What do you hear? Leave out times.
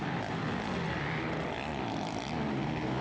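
Several racing quad bikes' engines revving hard and easing off around a motocross track. The pitch climbs and drops over and over, with more than one engine overlapping.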